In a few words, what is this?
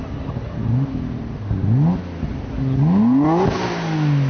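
car engine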